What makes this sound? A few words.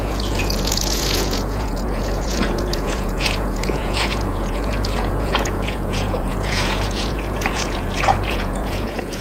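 dog eating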